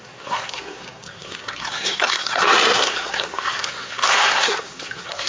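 Pool water splashing and sloshing as a small child in armbands swims, in two bouts: one starting about two seconds in, and a shorter one about four seconds in.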